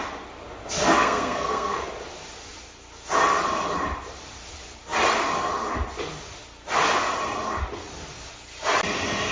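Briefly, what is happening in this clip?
Hand extraction tool of a rug-cleaning extractor rinsing a stain on a wool rug.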